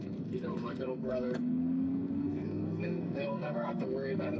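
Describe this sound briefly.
Car engine and road noise heard from inside the moving car's cabin, a steady low hum under talk.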